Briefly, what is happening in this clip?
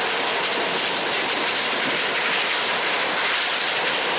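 Passenger train running steadily at speed, a constant rushing rumble of wheels on the rails, heard from a carriage window.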